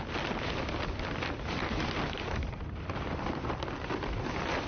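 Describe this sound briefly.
Wood fire crackling in a camp wood stove: a dense, continuous run of small pops and snaps over a hiss, with a few louder flurries of crackles.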